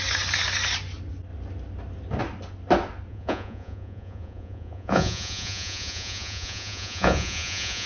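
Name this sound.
frying meat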